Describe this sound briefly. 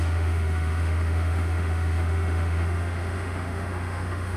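Komatsu D31A bulldozer's diesel engine running steadily with a deep, even hum, swelling slightly in level a couple of times as it works.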